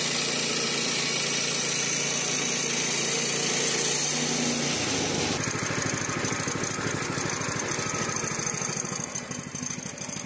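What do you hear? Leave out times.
Woodland Mills HM122 portable bandsaw mill's 7 hp gas engine running steadily while the band blade saws through a sycamore slab.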